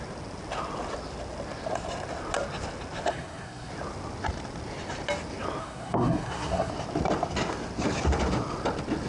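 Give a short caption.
A folding utility knife cutting and scraping through the cardboard wall of a Pringles can, with the can rubbed and shifted on a canvas pad. There are scattered sharp clicks and knocks throughout.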